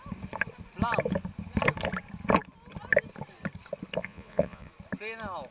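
Pool water sloshing and splashing against a camera held at the water's surface, with people's voices over it, including a long high-pitched call that rises and falls near the end.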